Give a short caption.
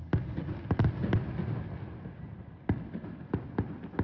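Fireworks display.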